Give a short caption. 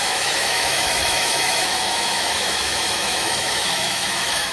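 Handheld hair dryer blowing steadily while drying hair.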